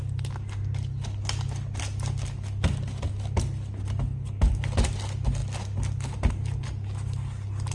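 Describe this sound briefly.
Baking paper crinkling and rustling under gloved hands pressing pie-crust dough into a lined dish, a run of small irregular crackles over a steady low hum.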